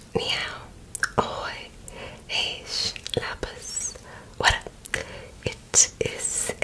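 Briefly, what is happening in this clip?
A person whispering close to the microphone in short phrases, with small clicks between them.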